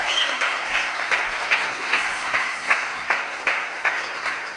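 Audience applauding between songs. The clapping thins out to a few steady claps, about two or three a second.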